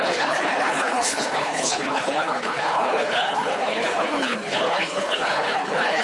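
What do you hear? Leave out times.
Crowd chatter: many people talking at once in overlapping conversations.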